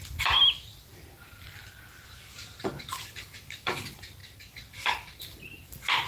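A series of sharp single knocks, about one a second, over otherwise quiet surroundings.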